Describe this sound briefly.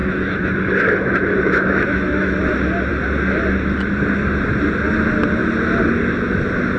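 Fire hose nozzle spraying a water-and-foam stream onto a burning pickup truck, a steady loud hiss, over the steady drone of a fire engine's pump engine.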